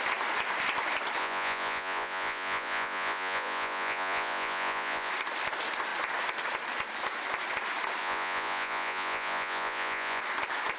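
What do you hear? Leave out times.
Audience applauding steadily.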